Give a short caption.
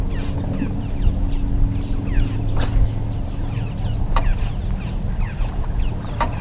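A chorus of many birds calling at once.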